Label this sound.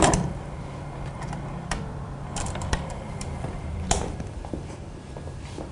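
video deck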